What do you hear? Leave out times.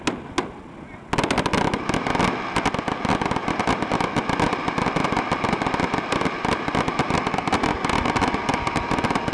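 Aerial fireworks display: shells bursting and crackling in a rapid, unbroken barrage.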